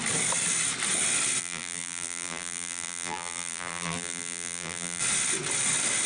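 LEGO Mindstorms EV3 large servo motor running and driving a small three-gear plastic gearbox: a steady mechanical whir of motor and gears that dips briefly and regularly, about every three-quarters of a second.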